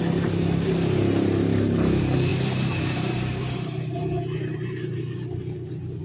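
Low rumble of a motor vehicle's engine, swelling to its loudest about one and a half seconds in and then slowly fading.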